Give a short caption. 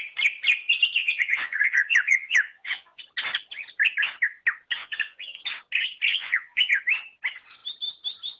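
Green leafbird (cucak ijo) singing loudly.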